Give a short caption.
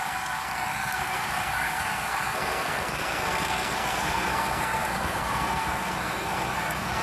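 Kubota tractor's diesel engine running steadily under load as it pulls a mounted plough through hard ground left unworked for twenty years, with a steady whine over the engine note.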